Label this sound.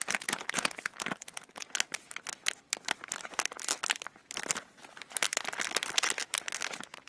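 snack wrapper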